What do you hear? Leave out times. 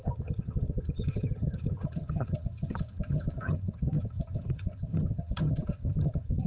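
Underwater water noise picked up by a diving camera.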